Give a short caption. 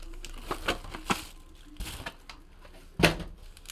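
Trading-card hobby box being opened and its packs handled: irregular knocks and rustles of cardboard and wrappers, with a few sharper knocks.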